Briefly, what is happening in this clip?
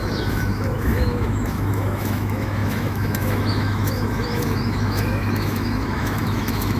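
Outdoor birdsong: small birds chirping high.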